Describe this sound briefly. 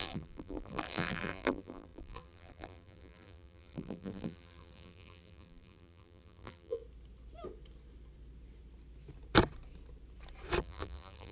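Puppy eating dry kibble from a stainless steel bowl on a tile floor: irregular bouts of crunching, with the metal bowl scraping and clinking on the tiles and a few sharp knocks.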